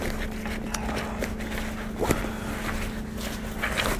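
Compression sack being opened and handled: soft fabric rustling with scattered small clicks and taps as its straps and lid are worked loose, over a faint steady hum.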